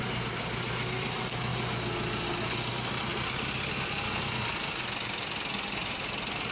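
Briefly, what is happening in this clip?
Forklift engine running as the truck is driven, a steady low drone.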